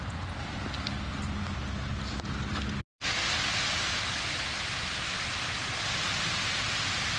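Water rushing over a shallow concrete spillway into a creek: a loud, even hiss that starts abruptly about two and a half seconds in, after a moment of outdoor wind and low rumble.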